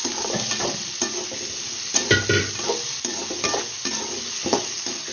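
Cubed bottle gourd and tomato sizzling in hot oil in a kadai while being sautéd, with a metal spatula scraping and knocking against the pan about twice a second.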